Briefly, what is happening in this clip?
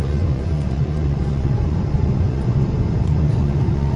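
Cabin noise of an Airbus A330-300 taxiing: a steady low rumble from its Rolls-Royce Trent 700 engines and the rolling airframe.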